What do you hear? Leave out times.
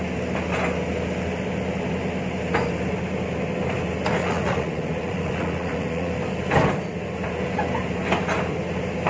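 Long-arm SK07 excavator's diesel engine running steadily with a constant whine, while the bucket and arm linkage give sharp clanks and knocks as it digs and spreads earth.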